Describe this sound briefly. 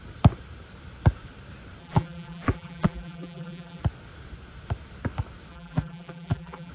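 Basketball bouncing on an asphalt outdoor court as it is dribbled.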